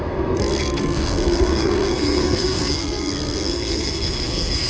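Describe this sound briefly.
Steady outdoor background noise with a low rumble and a faint run of high chirps early on.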